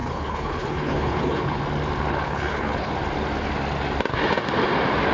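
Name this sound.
train crash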